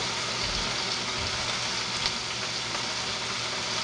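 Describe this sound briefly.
Marinated chicken strips frying in oil in a stainless-steel skillet at a little below medium heat, a steady even sizzle.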